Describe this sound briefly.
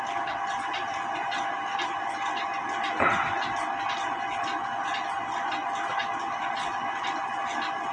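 Steady, quick ticking of a repaired Lux 1928 Blossom Time clock's spring-driven hairspring-balance movement, now running again.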